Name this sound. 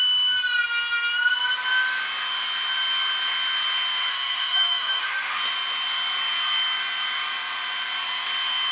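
thickness planer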